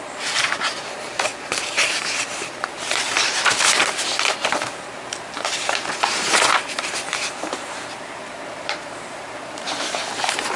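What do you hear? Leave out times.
Pages of a softcover curriculum planning guide being turned and handled: irregular paper rustles and flicks in several bunches with short pauses between.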